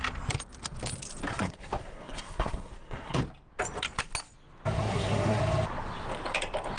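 Trailer hitch being coupled: a string of metal clanks and rattles from the coupler on the hitch ball and the safety chains. A steady hum with a held tone runs for about a second a few seconds in, and then the clanking resumes.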